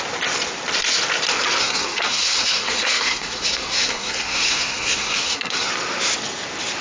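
A sheet of lined notebook paper rustling and crinkling as hands fold it over and press the crease flat, in a string of short, sharp crackles and scrapes with one light tap about a second in. The handling dies away about two-thirds of the way through.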